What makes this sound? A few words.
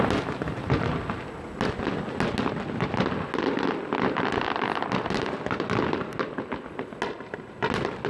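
fireworks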